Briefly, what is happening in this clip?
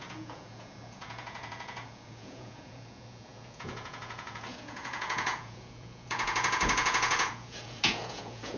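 Arthrostim electric chiropractic adjusting instrument firing rapid trains of taps on the neck vertebrae.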